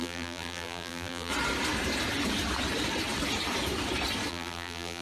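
Steady rush and splash of water moving through a saltwater aquarium's sump and PVC return plumbing, with the return pump running.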